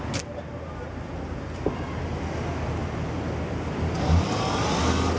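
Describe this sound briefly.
City street traffic.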